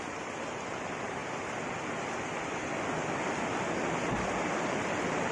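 Steady rain falling, a little louder in the second half, with a soft low thump about four seconds in.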